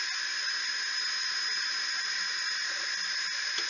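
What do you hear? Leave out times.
Small metal lathe running with a steady high whine while turning a conical steel washer.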